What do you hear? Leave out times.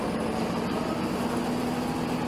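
Cabin sound aboard a 1996 NovaBUS RTS transit bus with a Detroit Diesel Series 50 inline-four diesel and Allison automatic transmission: a steady engine rumble with a few sharp knocks and rattles.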